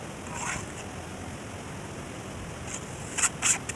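Hand trowel scraping wet cement in a slab mould, faint against near silence: one soft scrape a little under half a second in, then two short, sharper scrapes near the end.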